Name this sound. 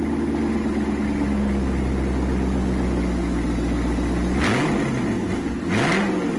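car engine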